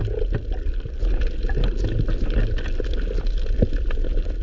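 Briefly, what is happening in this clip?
Underwater water noise: sloshing and gurgling against an action camera's waterproof housing, with many sharp crackling clicks throughout.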